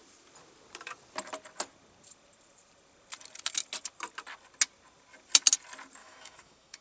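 Metallic clicks and clatter from handling a Stoner 86 light machine gun and its belt of linked cartridges on a table, in several short clusters. The sharpest knocks come about five and a half seconds in.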